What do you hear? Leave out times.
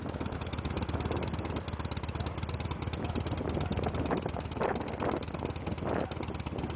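Motorcycle engine idling steadily at a standstill, a low even drone.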